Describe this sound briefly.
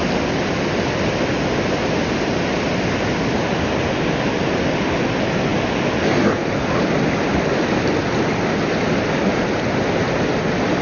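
Steady rush of flowing river water, an even noise with no rhythm, shifting slightly in texture a few times.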